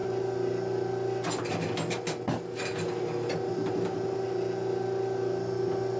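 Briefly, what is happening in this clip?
Automatic clay-target trap machine cycling through a round of trap.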